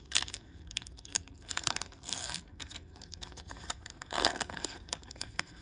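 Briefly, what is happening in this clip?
Foil wrapper of a Certified football-card pack being torn open and crinkled: a run of sharp crackles with two longer rips.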